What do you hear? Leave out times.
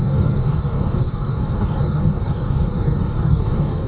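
Steady rush of air over a Schleicher ASW 15 glider's canopy and fuselage at about 85 knots on aerotow, heard inside the cockpit, with a thin steady high whistle running through it.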